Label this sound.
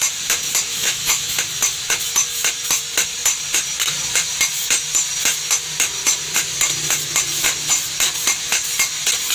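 hammer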